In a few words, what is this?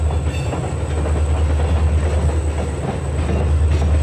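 diesel locomotive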